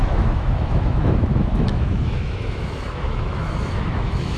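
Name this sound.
wind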